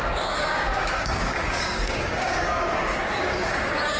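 A basketball bouncing on a hardwood gym floor, with thumps about a second in and again about two seconds in, over a murmur of voices in a large echoing hall.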